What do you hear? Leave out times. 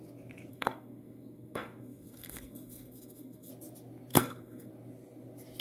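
A Kinder Surprise egg being opened by hand.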